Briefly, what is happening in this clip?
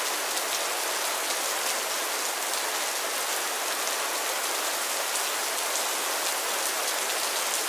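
Light rain falling steadily on a roof and the ground: an even hiss of many small drops that neither builds nor eases.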